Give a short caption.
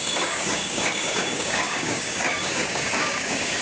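A Durango and Silverton K-36 narrow-gauge steam locomotive works past close by, with a dense rhythmic exhaust and a steady high hiss.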